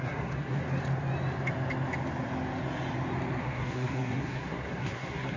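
A steady low motor hum with a noisy shuffle, over a flock of sheep moving along a dirt track.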